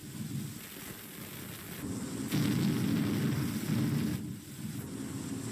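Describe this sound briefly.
Battleship heavy guns firing a shore bombardment.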